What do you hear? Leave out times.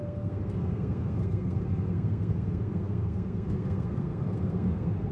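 Cabin noise of an Embraer E-190 airliner on its takeoff roll: its two GE CF34 turbofans at takeoff power make a loud, steady low rumble.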